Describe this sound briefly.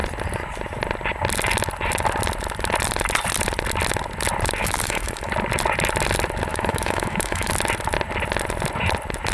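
Dense, irregular crackling and scraping of hok skis sliding over snow while a pair of dogs pulls ahead on a towline.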